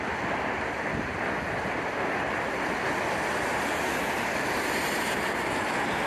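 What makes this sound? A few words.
wind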